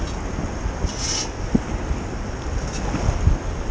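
Wind buffeting the microphone over water swirling around legs wading in shallow bay water, with a brief brighter hiss about a second in.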